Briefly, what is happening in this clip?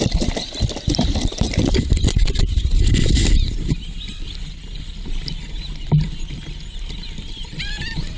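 Water splashing and sloshing against a kayak as it is paddled with wooden paddles.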